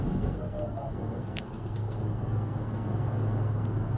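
Steady low hum and rumble inside a moving gondola cable car cabin travelling along its rope, growing a little louder about halfway through, with a few light clicks.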